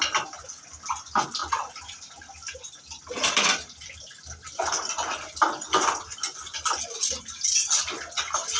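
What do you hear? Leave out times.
Dishes and metal cutlery being washed by hand in a plastic basin of water: irregular sloshing and splashing, with clinks of utensils knocking together.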